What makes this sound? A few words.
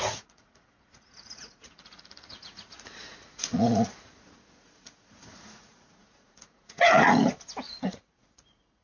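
dog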